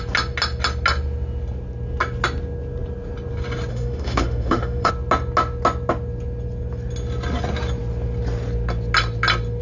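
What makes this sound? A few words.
metal clinking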